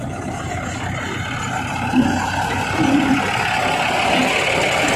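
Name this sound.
tractor engine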